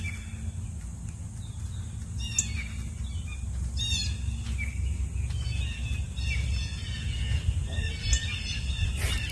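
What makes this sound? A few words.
songbird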